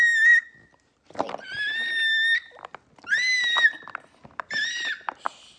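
A child's high-pitched squeals, four of them, each under a second, with soft pops of a silicone pop-it fidget being pressed between them.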